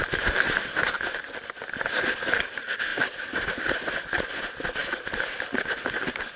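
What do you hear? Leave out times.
Continuous rubbing, crackling and knocking of an action camera strapped to a puppy, jostled against its fur and mount as the dog moves about.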